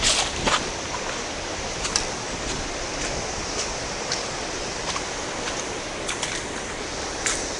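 Steady rushing of a fast, swollen whitewater river and waterfall spray, with scattered short sharp ticks.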